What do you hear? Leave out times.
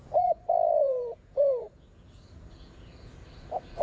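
Spotted dove cooing.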